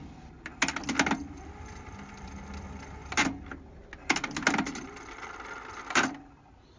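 Transport mechanism of a Technics RS-TR373 cassette deck clicking and clunking, five times in all, as its stop, fast-forward and rewind buttons are pressed. Between the clicks comes a faint steady whir of the tape being wound.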